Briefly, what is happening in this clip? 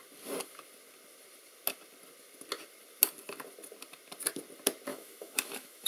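Irregular small clicks and scrapes of a screwdriver tip working at the plastic connector latches and edge of a circuit board.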